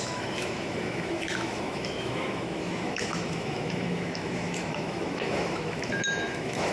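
Close-up eating sounds: rice and mutton curry mixed by hand and chewed, with soft wet squishing and scattered sharp mouth clicks. A brief ringing clink about two-thirds of the way in.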